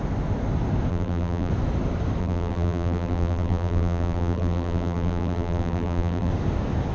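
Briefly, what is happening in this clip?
Steady low rushing noise of wind and fast-flowing river water, with no distinct sounds on top of it.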